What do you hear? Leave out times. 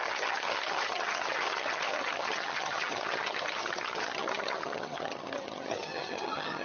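Audience applauding.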